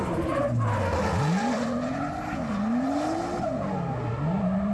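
Toyota JZX sedan drifting: its engine revs rise and fall several times as the throttle is worked through the slide, over the steady hiss and squeal of the rear tyres spinning and sliding on the asphalt.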